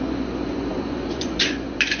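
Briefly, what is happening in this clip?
Aerosol spray-paint cans hissing in short bursts and one longer spell, with clusters of sharp clicks and clatter as the cans are handled, over a steady low hum.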